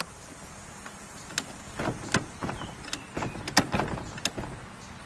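Clicks and knocks of a 1969 AMC Ambassador SST's individual reclining front seat being released and tilted back by hand, a scattered series of short mechanical clunks.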